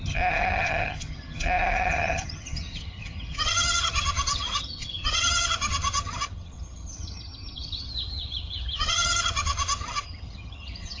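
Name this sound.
farm animals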